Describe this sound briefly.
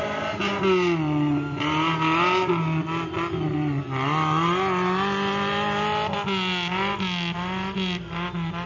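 Tube-frame off-road buggy's engine revving unevenly, its pitch rising and falling again and again as the throttle is worked over rough, muddy ground.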